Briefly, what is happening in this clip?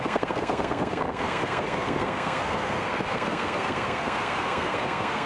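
Niagara's Horseshoe Falls: a steady, loud rush of water pouring over the brink and crashing into the gorge.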